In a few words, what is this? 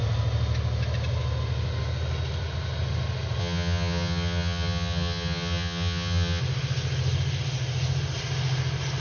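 diesel locomotive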